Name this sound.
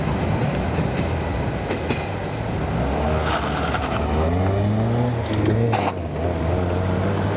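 car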